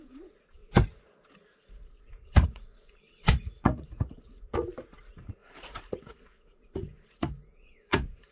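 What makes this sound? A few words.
knocks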